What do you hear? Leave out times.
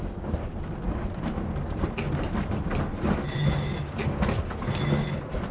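Wind buffeting the microphone on a sailboat under way in a fresh breeze, with clicking and rattling from the boat's gear.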